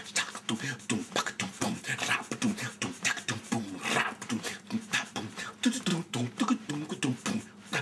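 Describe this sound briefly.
Old-school vocal beatbox: a man imitating a drum kit with his mouth, keeping a steady beat of kick-drum 'boom' and snare 'chop' sounds with quick percussion fillers in between.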